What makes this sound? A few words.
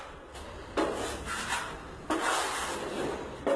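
plastering trowel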